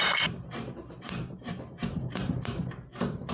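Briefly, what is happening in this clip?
A hand plane shaving a wooden post in quick repeated scraping strokes.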